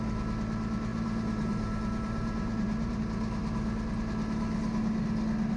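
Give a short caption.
Kubota B2650 tractor's three-cylinder diesel engine running steadily with its front snowblower rig.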